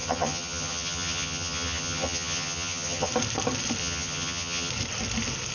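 Vegetables sizzling steadily as they fry in oil in a pan, with shredded cabbage tipped in on top, and a few faint light clicks.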